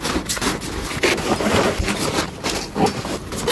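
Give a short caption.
Irregular rustling, crinkling and scuffing of nylon stuff sacks and gear being handled and pushed into a hiking backpack, with frequent small knocks.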